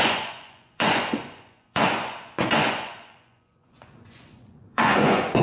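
Hammer blows on the steel steering knuckle of a 2002 Ford Excursion's front axle, knocking the knuckle loose from its ball joints. About seven sharp metallic strikes in irregular ones and twos, each ringing briefly, with a quick cluster of three near the end.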